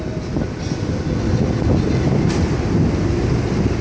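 Strong wind on a cruise ship's open deck, buffeting the microphone in a steady low rumble.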